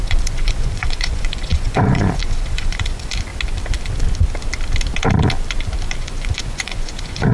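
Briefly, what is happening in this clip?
Underwater sound picked up by a camera in its housing: a constant fine crackle of scattered clicks.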